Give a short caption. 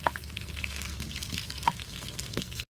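Catfish frying in hot oil in a wok over a wood fire.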